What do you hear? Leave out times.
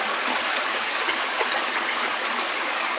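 Steady rushing of running water.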